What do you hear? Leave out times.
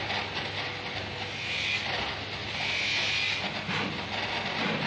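Hand-held gas soldering torch hissing steadily as its small blue flame heats sterling silver jewelry mountings for soldering. The hiss grows and fades now and then.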